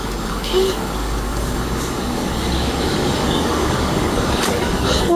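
A truck's engine running with a low steady rumble, heard from inside the cab. One sharp click comes about four and a half seconds in, and an excited voice starts just before the end.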